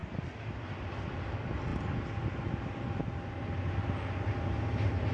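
Several diesel freight locomotives working a double-stack container train, a steady low engine drone with rumbling. A faint steady whine joins about one and a half seconds in and stops shortly before the end.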